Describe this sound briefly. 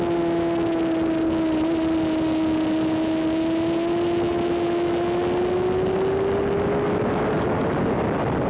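Honda CBR600RR's inline-four racing engine at high revs.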